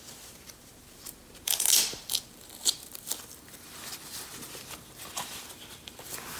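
Nylon trail gaiter fabric rustling and crinkling as hands pull it over a trail shoe and hook it at the laces, with a short, loud rasping tear about one and a half seconds in followed by a few small clicks.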